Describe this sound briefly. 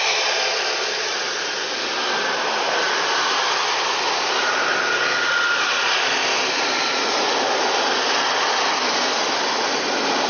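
Steady outdoor background noise of passing road traffic.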